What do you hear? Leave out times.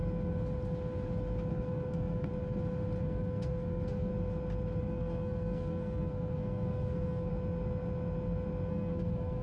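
Cabin noise of a Boeing 737-500 taxiing with its CFM56 engines at idle: a steady rumbling drone.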